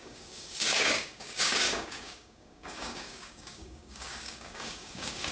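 Rustling of a soft non-woven cloth cover being lifted and pulled off the back of an iMac, with two louder swishes about a half and one and a half seconds in, then softer rustles.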